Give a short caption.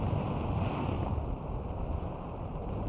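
Wind rushing over the microphone of a snowboarder's body-mounted camera during a downhill run, mixed with the snowboard sliding and scraping over snow.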